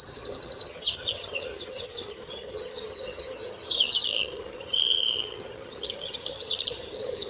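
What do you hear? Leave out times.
Several garden birds singing, with repeated high, fast trilling phrases and chirps.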